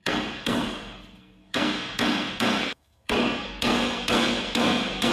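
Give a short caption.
Hammer blows on the steel steering knuckle of a Peugeot Partner, driving the front strut down into the knuckle clamp until it is fully seated.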